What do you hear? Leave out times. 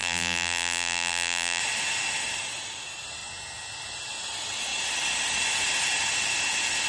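Xiaomi Mijia mini handheld vacuum cleaner fitted with its long extension nozzle, switched on and running with a steady high-pitched motor whine and rushing air, its loudness rising and falling a few times.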